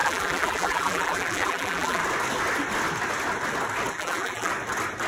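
Audience applauding: dense, steady clapping that thins into scattered individual claps near the end.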